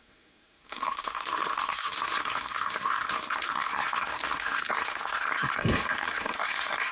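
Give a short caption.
Liquid being poured into a container in two long pours.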